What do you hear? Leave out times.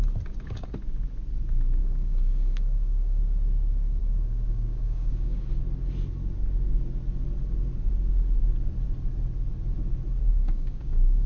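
Cabin sound of a GMC Canyon AT4X AEV's 2.7-litre turbocharged inline-four pulling at low speed off-road, its engine note rising and falling with the throttle over a steady low rumble, with occasional knocks from the truck working over rough ground.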